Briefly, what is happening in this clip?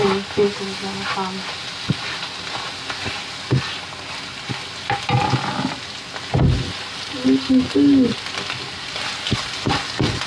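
Scrambled eggs sizzling in a nonstick frying pan while a spatula stirs and scrapes them.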